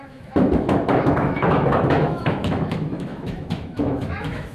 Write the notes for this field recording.
a second recording of the same location, soundmpa nrw - social ambiences and topographic field recordings